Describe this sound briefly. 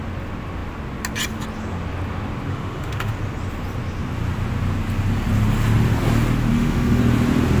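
A motor vehicle passing close by.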